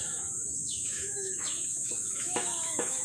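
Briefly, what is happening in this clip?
A steady high-pitched insect drone with scattered bird chirps.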